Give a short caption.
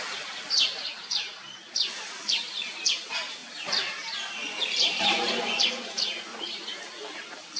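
Small birds chirping.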